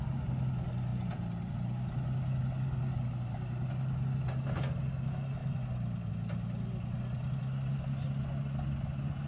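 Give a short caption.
Engine of an old crane truck idling steadily, an even low drone that holds through.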